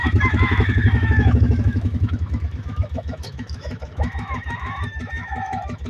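A gamecock crows twice, about four seconds apart, over the steady pulse of a small engine idling.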